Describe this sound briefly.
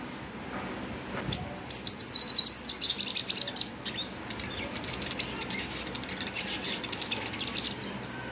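Sunbird singing.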